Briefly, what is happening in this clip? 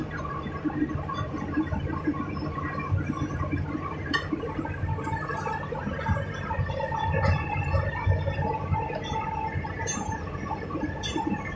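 Excavator's diesel engine running steadily while it lifts a barge pulley block on a chain, with scattered light metallic clinks and a few short squeals.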